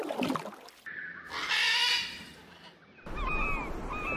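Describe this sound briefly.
Waterfowl calling.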